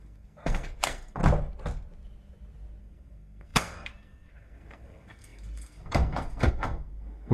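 Interior door with a glass panel being rattled at its handle, knocking against the frame in several clattering bursts. There is a single sharp click about three and a half seconds in and a short rattling creak near the end.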